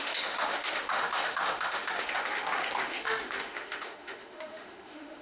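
Audience applauding, starting just after the start and dying away about three and a half to four and a half seconds in.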